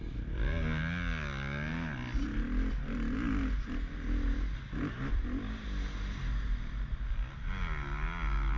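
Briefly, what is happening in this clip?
Motocross bike engine being ridden hard, its revs rising and falling over and over as the throttle is opened and closed, with a steady low wind rumble over the on-bike microphone.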